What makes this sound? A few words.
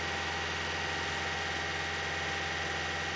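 car engine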